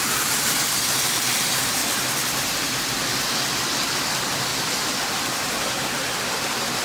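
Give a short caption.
Several Lionel O-gauge toy trains running at once on three-rail tubular metal track: a steady whirring rumble of locomotive motors and wheels on the rails, swelling and fading a few times as a locomotive passes close.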